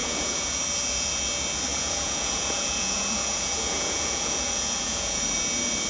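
Steady hum and hiss with faint high steady tones, unchanging throughout; no deer calls.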